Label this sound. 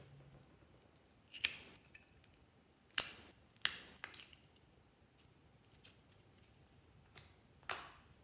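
plastic container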